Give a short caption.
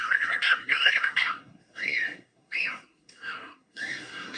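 Cockatiel whistling and warbling in quick, wavering phrases.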